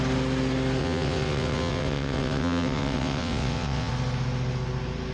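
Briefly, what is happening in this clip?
Wright Stander stand-on zero-turn mower running at mowing speed with its cutting blades spinning, a steady engine drone whose pitch shifts slightly as it works.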